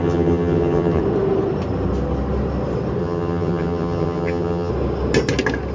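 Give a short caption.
Fishing trawler's engine running steadily, its low drone shifting a couple of times.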